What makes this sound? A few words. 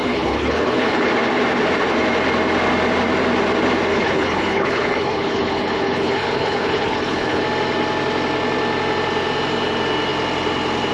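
excavator engine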